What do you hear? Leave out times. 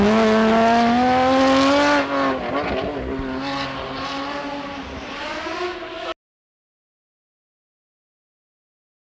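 Mid-mounted, naturally aspirated Formula Renault 3.5 V6 of the MC2 hillclimb car revving hard. Its pitch rises and falls again and again through gear changes as the car passes.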